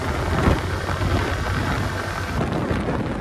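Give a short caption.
Wind rushing over the microphone of a rider on a Yamaha R15 V4 motorcycle, with the bike's engine and road noise beneath.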